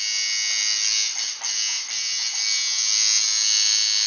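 Electric tattoo machine buzzing steadily as the needle works the skin, dipping briefly a few times between one and two and a half seconds in.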